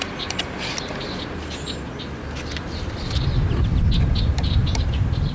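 Small crackles and ticks of thin plastic as a protective film is peeled off the smart bird feeder's camera by hand. About halfway through, a low rumble rises under them.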